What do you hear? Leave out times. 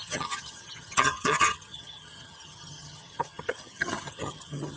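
Scattered metallic clinks and knocks of a hand tool working on the wheel hub and axle of a two-wheel walking tractor.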